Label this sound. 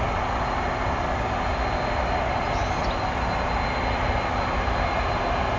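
jet engine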